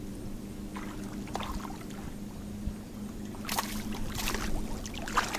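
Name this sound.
fish splashing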